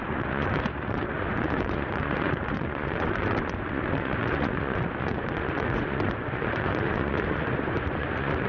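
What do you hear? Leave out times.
Yamaha TDM parallel-twin motorcycle running at steady cruising speed, its engine drone mixed with heavy wind rush on the on-board camera's microphone.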